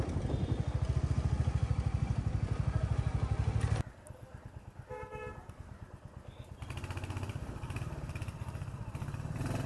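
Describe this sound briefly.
Royal Enfield Hunter 350's single-cylinder engine running while being ridden, with a steady low pulse.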